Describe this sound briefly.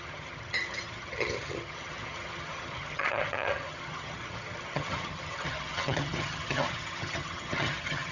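Spatula knocking and scraping against a metal wok while shrimp are stirred.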